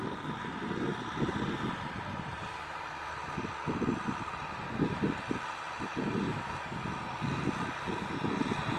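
Kubota M6040SU tractor's diesel engine running steadily under load while ploughing, with an uneven low rumble rising and falling throughout.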